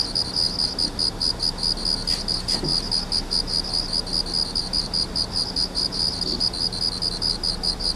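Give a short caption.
Crickets chirping steadily in a fast, even pulse.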